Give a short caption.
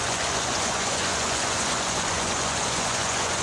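Shallow stream running steadily over rocks, a continuous rushing of water.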